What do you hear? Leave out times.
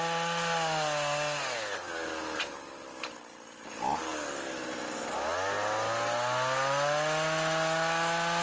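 Stihl MS170 two-stroke chainsaw cutting into a wooden post at high revs, the throttle eased off several times.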